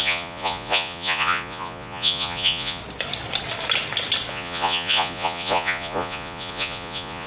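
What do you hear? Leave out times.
Vegetable batter fritters deep-frying in hot oil in a wok: a steady sizzle full of small crackles and pops.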